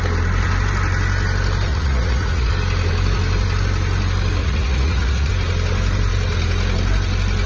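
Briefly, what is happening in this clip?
Komatsu D20P bulldozer's diesel engine running steadily with a low drone, with no clear revving.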